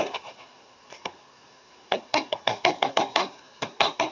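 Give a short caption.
A metal knife scraping and knocking inside a plastic peanut butter jar. A few scattered clicks.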